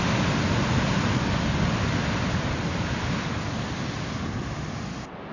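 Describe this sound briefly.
Pacific surf breaking on a basalt rock shore: a continuous, dense wash of noise with no separate crashes standing out.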